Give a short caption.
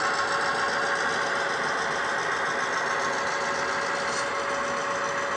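HO scale model train running along the track, a steady whirr and rattle of its wheels and motor with a constant hum underneath.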